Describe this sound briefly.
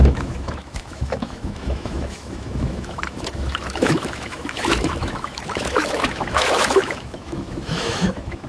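Water slapping and sloshing against a small rowboat as a wet rope is hauled in over its side.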